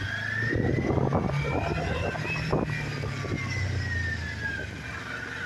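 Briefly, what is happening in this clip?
Motorcycle engine running under way, with wind noise on the microphone.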